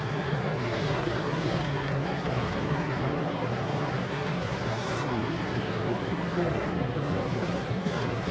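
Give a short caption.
Many demolition derby car engines running and revving at once, a dense, steady, loud mass of engine noise inside a roofed stadium.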